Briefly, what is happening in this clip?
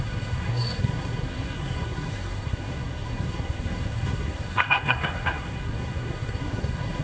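Street traffic heard from a moving motorbike: a steady low engine rumble and road noise.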